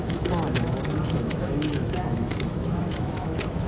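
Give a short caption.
Poker chips clicking irregularly as players handle them at the table, over a low murmur of voices in the tournament room.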